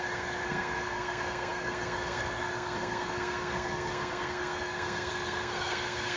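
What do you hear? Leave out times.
A steady motor drone.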